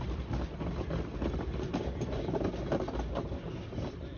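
Train carriage running along the track: a steady rumble of wheels on rails with a scatter of clicks from the rail joints, dying away at the very end.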